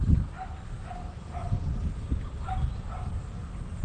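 A dog barking several short times, fainter than a low rumble that is loudest at the start.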